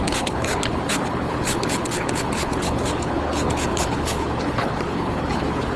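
Trigger spray bottle spritzing helmet cleaner onto a motorcycle helmet: many quick, short sprays, about two or three a second, over a low steady hum.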